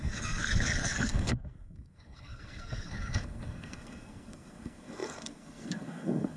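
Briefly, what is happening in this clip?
Knocks and handling noise on a small fishing boat.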